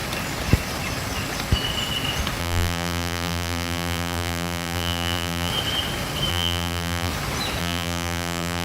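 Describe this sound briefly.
Common nightingale singing faintly.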